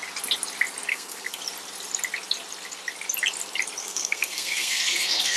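Raw-mince kebab patties shallow-frying in hot oil in a frying pan: scattered pops and crackles of sizzling oil, turning into a denser, steady sizzle about four and a half seconds in.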